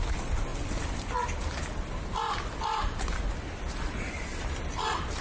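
Crow cawing: a faint call, then two pairs of short caws a couple of seconds apart.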